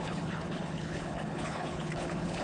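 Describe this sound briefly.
SEPTA Kawasaki light-rail streetcar running on street track amid road traffic.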